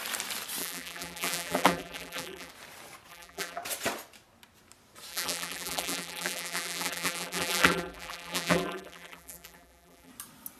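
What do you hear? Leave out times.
Unpacking noises: packaging rustling, scraping and clicking as it is handled, and strips of orange packing tape being peeled off a new laser printer.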